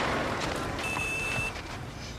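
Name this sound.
vehicle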